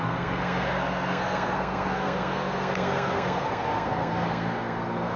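Steady low hum of a distant engine over an even background hiss.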